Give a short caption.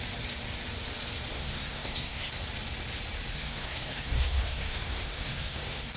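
Fountain water splashing steadily into its pool, a continuous hiss.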